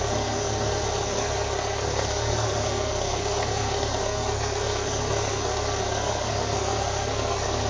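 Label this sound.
motorcycle engine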